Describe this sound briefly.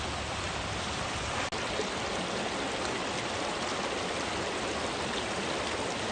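Muddy flash-flood water rushing steadily over open ground.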